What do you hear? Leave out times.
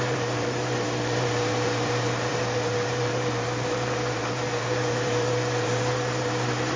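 Vehicle engine heard on board, running steadily under way with wind and road noise. Its pitch climbs slowly as it accelerates.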